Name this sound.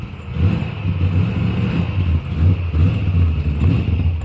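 car engine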